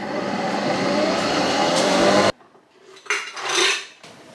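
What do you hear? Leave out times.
Nespresso Vertuo capsule coffee machine being started: a few clicks as the lid is locked and the button pressed.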